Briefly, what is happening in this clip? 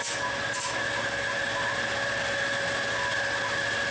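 EMD two-stroke diesel engine of a GT36HCW locomotive running while it pulls the train at speed, heard from the cab. There is a steady hum and a steady whine over the rumble of the train.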